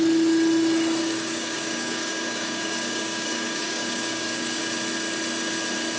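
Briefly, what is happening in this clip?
Pump and motor of a Hy-Pro FCLCOD diesel fuel coalescing filter cart running steadily.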